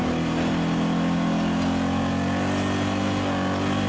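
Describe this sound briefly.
Side-by-side UTV engine running under throttle, its pitch rising and falling as it drives the trail.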